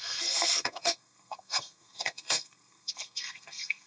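Sliding paper trimmer cutting a sheet of paper: a short rasping stroke as the cutter head is run along the rail, then two sharp clicks and some light paper scuffing.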